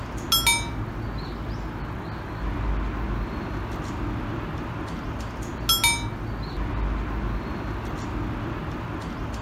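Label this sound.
bell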